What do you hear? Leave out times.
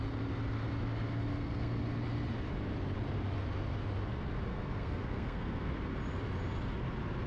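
Bajaj Boxer 150's single-cylinder engine pulling the motorcycle along under throttle, running on the last of its fuel, with steady wind rush on the microphone.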